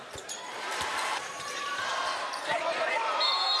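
A basketball bouncing on a hardwood court, a couple of thumps in the first second, under arena crowd noise and shouting that grows louder.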